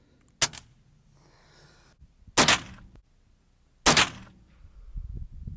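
Three gunshots about a second and a half to two seconds apart, each a sharp crack with a short echoing tail. A low rumbling noise follows in the last second and a half.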